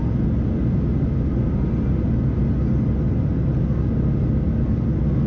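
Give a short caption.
Boeing 737-800 in flight, heard from a cabin seat over the wing: its CFM56-7B turbofans and the air rushing past make a steady low drone with a few held tones.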